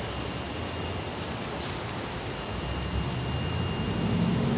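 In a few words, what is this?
insect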